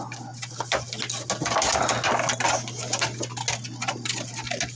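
A Lapponian Herder crunching a small treat, then its claws clicking on wooden deck boards as it walks: a string of quick, uneven ticks.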